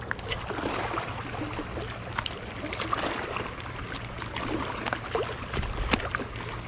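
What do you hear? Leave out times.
Outdoor wind and water noise: wind rumbling on the microphone over small waves lapping against a rocky seawall, with a few light clicks and scuffs scattered through.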